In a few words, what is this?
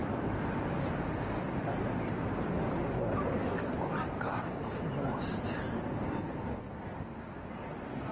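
crowd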